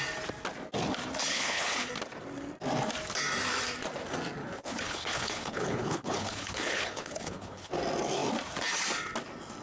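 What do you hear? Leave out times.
Skateboard sounds: polyurethane wheels rolling on concrete, several sharp wooden clacks of ollies and landings, and stretches of scraping as the board grinds or slides along a metal flatbar.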